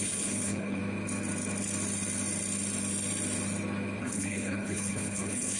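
Wood lathe motor running with a steady hum while a hand-held turning tool cuts a spinning plywood disc, the hiss of the cut easing off briefly twice as the tool pressure changes.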